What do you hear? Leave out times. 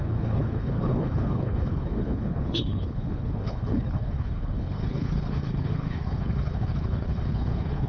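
Yamaha sport motorcycle's engine running under the rider with road and wind noise as the bike slows.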